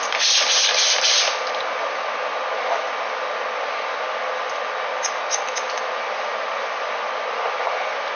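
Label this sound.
scissors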